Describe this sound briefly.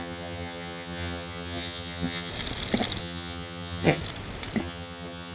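Hot grease hissing in a frying pan of fry bread over a campfire, with a few sharp clicks and knocks scattered through.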